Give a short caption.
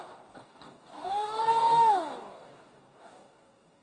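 RC airboat's electric brushless outrunner motor and three-blade prop whining, its pitch rising and falling in repeated throttle bursts.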